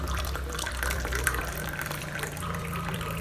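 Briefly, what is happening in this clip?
Water pouring in a thin, steady stream from a saucepan into a tin of paint.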